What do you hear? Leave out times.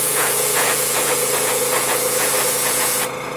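Paasche double-action airbrush spraying thinned acrylic paint: a steady hiss of air and paint in two long passes.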